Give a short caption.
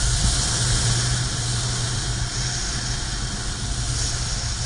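Steady rushing wind noise on the camera microphone as a paraglider launches and flies.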